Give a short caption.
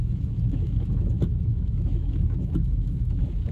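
Steady low road and engine rumble heard inside a moving car's cabin with the windows up, with faint scattered ticks of raindrops hitting the windshield.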